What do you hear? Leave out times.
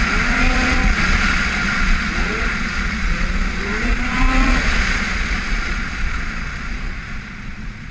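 Arctic Cat XF 8000 snowmobile's two-stroke engine with an Ultra-Q exhaust, running at speed over snow under a loud rushing noise, its pitch rising with the throttle.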